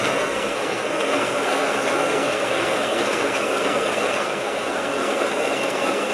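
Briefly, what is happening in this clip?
Metal lathe running under power while a cutting tool turns a metal rod: a steady machine noise with a constant hum and a higher whine.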